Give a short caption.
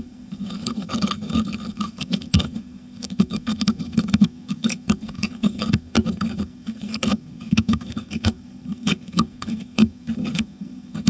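Metal dental hook picking and scraping crushed meringue out of a Blue Yeti microphone's metal grille, heard close up through that same microphone: a dense, irregular run of sharp clicks and scratches.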